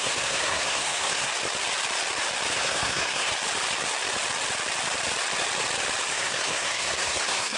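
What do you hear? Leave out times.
Ground fountain fireworks hissing and crackling steadily as they spray sparks.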